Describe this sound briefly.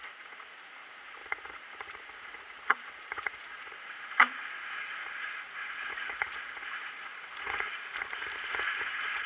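Mountain bike rolling down a dirt trail, heard faintly from the rider's own camera.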